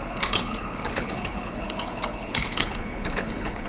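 Keys jingling and clicking against the metal lock and handle of a vending machine door, in a few short clusters of metallic clinks.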